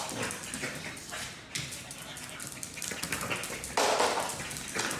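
Small dog scampering across a tiled floor, its claws clicking and tapping on the tiles, with a short louder dog sound about four seconds in.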